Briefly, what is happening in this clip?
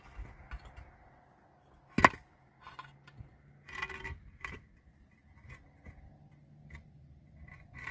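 Irregular knocks, clicks and scraping of hard objects being handled.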